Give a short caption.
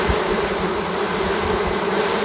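A swarm of honeybees buzzing steadily as they fly up off their disturbed comb.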